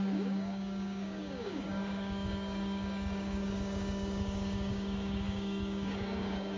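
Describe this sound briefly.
Small CNC milling machine cutting at an increased feed rate: the spindle motor runs with a steady whine, and the axis motors whine up and down in pitch several times as the cutter changes direction.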